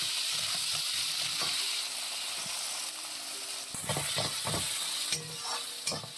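Chopped onions sizzling in hot oil in an aluminium kadai, stirred with a steel spatula. From about three and a half seconds in, the spatula scrapes and taps against the pan several times.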